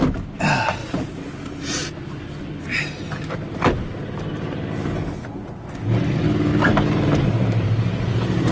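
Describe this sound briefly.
Door trim panel of a 1985 Ford F-150 knocking and clicking against the door as it is hung and pushed into place.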